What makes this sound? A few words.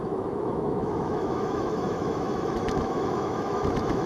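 vehicle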